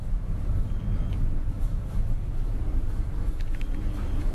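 Steady low rumble of a large container ship's engine and machinery carried through the hull, with a few light clicks near the end.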